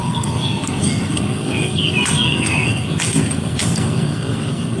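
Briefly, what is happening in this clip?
Machete chopping woody stems and vines in undergrowth.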